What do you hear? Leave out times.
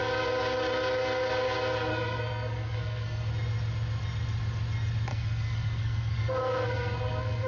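CSX diesel freight locomotives' multi-chime air horn sounding in separate blasts.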